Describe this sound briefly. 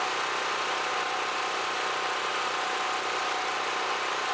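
Generator engine running steadily: a loud, even engine noise with a few steady tones in it.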